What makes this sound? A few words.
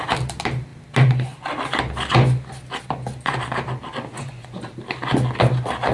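spoon scooping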